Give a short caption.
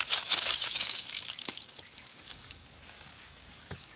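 Lumps of charcoal clinking and clattering as they are handled and tipped into a clay stove.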